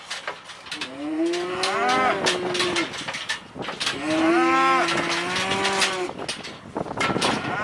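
A cow mooing: two long moos of about two seconds each, a third starting near the end. Sharp knocks and rattles from the metal squeeze chute that holds it come in between.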